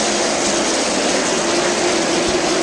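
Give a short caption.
A field of stock cars' V8 engines racing past on a short oval track, a loud continuous engine roar with pitches that drift up and down as cars pass.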